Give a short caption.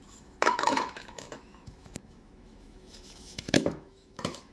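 Hands handling plastic slime tubs and lids and working slime into a glass bowl: irregular short crackles, rustles and a few sharp clicks.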